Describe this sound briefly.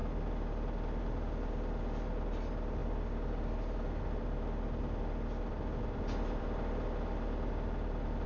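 A vehicle engine runs steadily with a deep, even hum.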